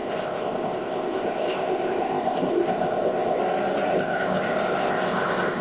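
Ferrari 360 Challenge race car's V8 engine running hard and steadily, its note rising slightly in pitch and then holding.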